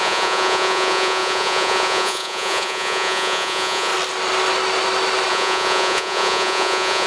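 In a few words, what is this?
table saw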